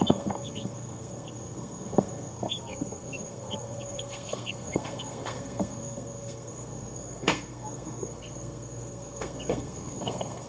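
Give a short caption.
Two-week-old chicks peeping softly in a brooder.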